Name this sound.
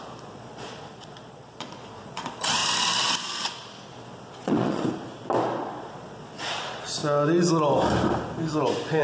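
power drill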